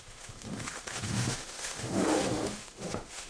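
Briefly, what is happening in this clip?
Thin plastic wrapping bag crinkling and rustling as it is handled and pulled off a PC power supply unit, with sharp crackles, getting louder a few times.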